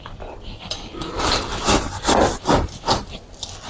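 Kitchen knife slicing through raw beef on a wooden cutting board: a few faint cutting strokes from about one and a half seconds in, one of them a sharper knock of the blade against the board.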